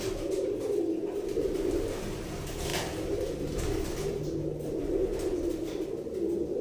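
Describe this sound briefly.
Domestic Andhra pigeons cooing continuously, several birds overlapping, with a few short knocks now and then.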